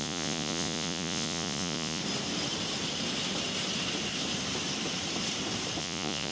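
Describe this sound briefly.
Freight train's container flat wagons, many of them empty, rolling past: steel wheels running on the rails in a steady, unbroken noise.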